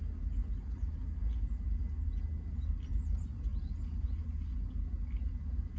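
A person chewing a mouthful of sandwich with the mouth closed, faint irregular wet clicks, over a steady low rumble inside a car's cabin.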